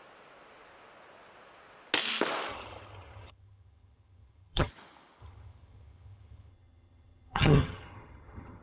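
.22 LR rifle shots firing CCI Segmented hollow point rounds at a clay block. About one and a half seconds in there is a sharp crack with a second crack a fraction of a second behind it, another sharp crack about four and a half seconds in, and a louder, deeper bang near the end.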